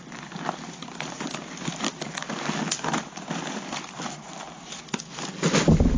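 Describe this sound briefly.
Grey packing paper being crinkled and pulled off wrapped exhaust parts: irregular rustling and crackling.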